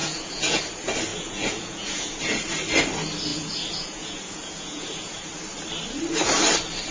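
Spoon stirring chicken curry masala in a cooking pot: a series of short scrapes and clinks against the pot, with a longer scrape near the end.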